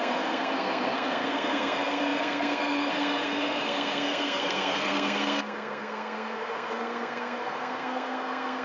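TGV Atlantique high-speed train rolling slowly into a station: steady wheel-and-rail noise with a humming whine from the power car and a few light clicks. About halfway through the sound cuts abruptly to a quieter steady hum.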